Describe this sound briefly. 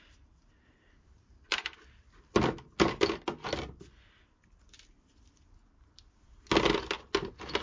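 Small steel brake caliper hardware, the clips, pins and bolts, clinking and clattering as it is handled and dropped into a plastic tub, in irregular bursts with short pauses between.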